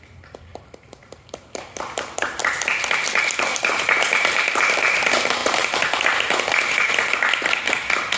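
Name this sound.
applause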